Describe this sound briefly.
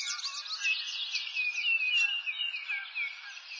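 Many small birds chirping and trilling at once, a continuous high-pitched chorus of quick, overlapping calls.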